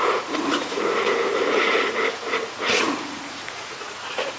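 Cardboard tarot deck box being opened by hand: the lid slides off the base with a soft rubbing scrape, then a single sharp tap about three seconds in.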